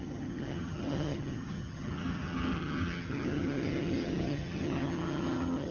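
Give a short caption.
MX2-class motocross bike engine revving hard as it is ridden around a dirt track, the pitch repeatedly climbing and dropping with throttle and gear changes, heard close from the rider's helmet.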